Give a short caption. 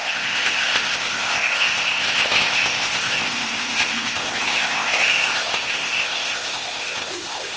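Motorized toy train running on plastic track, heard close up from on board: its small electric motor and gears whirring with a steady rattle, with many small clicks along the way.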